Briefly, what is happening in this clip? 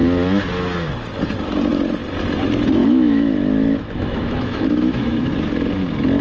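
KTM 300 two-stroke dirt bike engine being ridden on a trail, its pitch rising and falling over and over as the throttle is opened and closed.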